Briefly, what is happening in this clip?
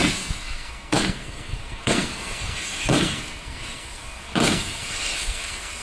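Fireworks going off.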